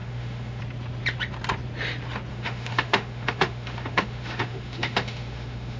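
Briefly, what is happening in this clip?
HP inkjet printer running.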